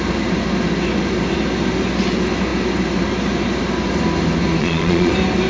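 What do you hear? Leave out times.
A running motor with a steady, constant-pitch hum.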